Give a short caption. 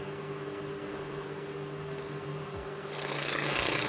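Toyan FS-S100 four-stroke model engine running fast under the load of a wooden Prony brake clamp on its shaft, its pitch rising and falling as the clamp is adjusted.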